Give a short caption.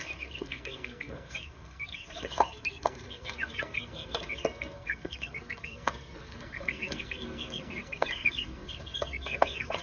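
A group of young chicks peeping continuously, many short high calls overlapping, with scattered sharp clicks.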